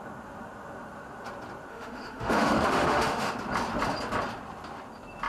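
Tram rolling along street track, with a quieter steady running noise that gives way, about two and a half seconds in, to a loud, rattling wheel-on-rail noise lasting about two seconds before easing off.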